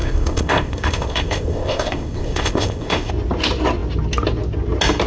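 Irregular light clicks and taps of hands handling wiring and plastic parts inside the opened housing of a Siemens EQ500 fully automatic coffee machine.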